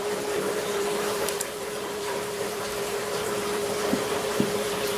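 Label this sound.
machine hum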